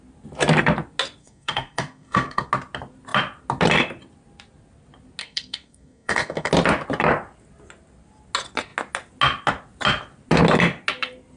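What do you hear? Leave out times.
Small toy kitchen pieces being handled: irregular clicks, taps and knocks in short clusters, with pauses between them.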